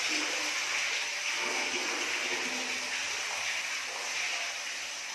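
Water spraying steadily from a handheld shower spray onto the stone floor of a granite tub, a constant hiss of water.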